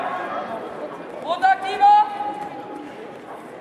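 Voices echoing in a sports hall: background chatter, then two short loud shouts about one and a half seconds in, the second held on one pitch. A single sharp knock comes near the end.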